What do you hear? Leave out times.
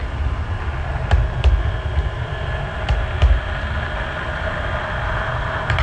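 Bachmann Class 121 OO-gauge model diesel railcar running on model railway track: a steady rumble and hum from its motor and wheels, with frequent sharp clicks as it rolls over the track.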